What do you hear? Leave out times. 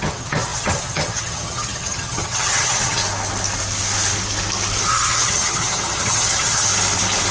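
Chili sambal paste sizzling in a pan as it cooks down, with many small pops and the scrape of a spatula stirring it. It is being fried until its water cooks off.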